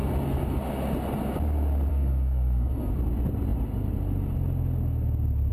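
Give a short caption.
Exhaust of a 2005 Porsche Boxster S (987.1) flat-six running through a Milltek cat-back system and Cayman manifolds, heard right at the tailpipes while driving.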